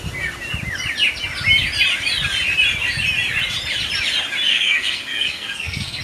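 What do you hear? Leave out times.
Many small birds chirping and singing at once, a dense chorus of short, overlapping high calls, with intermittent low rumbles on the microphone.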